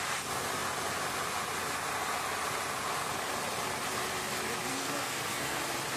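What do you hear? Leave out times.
High-pressure water jet from a wash-bay cannon hissing and spattering steadily against the bucket and tyres of a Caterpillar 992K wheel loader, with the loader's diesel engine idling underneath.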